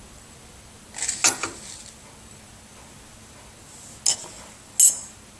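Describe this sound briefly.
Small metal-on-plastic clinks and rattles as a metal spatula taps and scrapes salt into a plastic weigh boat on a triple-beam balance pan. There are two rattling spells.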